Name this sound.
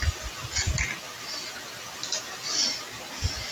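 mouse click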